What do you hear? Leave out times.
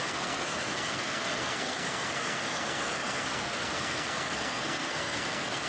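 Tall multi-tiered waterfall pouring down a rock face: a steady, even rush of falling water.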